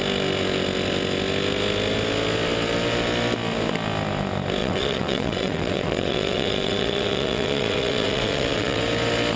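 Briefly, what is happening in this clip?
Racing go-kart engine running hard, heard close up. Its pitch drops as the throttle comes off for each turn.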